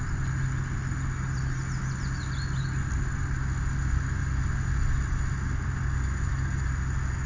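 Massey Ferguson 6465 tractor running a Vicon RF 2235 round baler, a steady low engine hum with no change in pitch. A few faint high chirps sound about one to two seconds in, and the sound cuts out briefly near the end.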